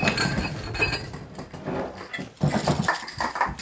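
Glass candy jars being handled on a kitchen counter: a run of small clinks, knocks and rattles of glass and lids, with short ringing glass tones about half a second to a second in.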